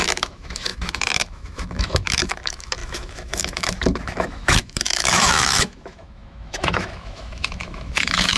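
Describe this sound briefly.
Rotten plywood core being pried and scraped out of a boat's fibreglass cockpit floor with a hand tool and fingers: irregular scraping, cracking and crackling as soft, decayed wood and fibreglass pieces are torn loose.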